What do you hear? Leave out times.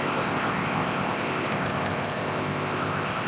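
Boeing 787 Dreamliner's Rolls-Royce Trent 1000 turbofan engines running at low taxi thrust as the airliner taxis, a steady engine noise.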